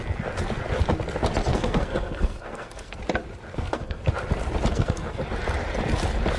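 Mountain bike riding fast down a dirt singletrack: knobbly tyres, including a Schwalbe Magic Mary front, rolling over dirt and roots, with rapid irregular clicks and knocks from the bike rattling over bumps and a steady low rumble.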